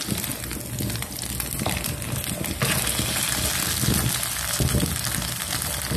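Oil sizzling steadily under shredded potato and carrot cakes frying in a pan. Over it come scrapes and a few light knocks from a wooden spatula and chopsticks as one cake is turned over.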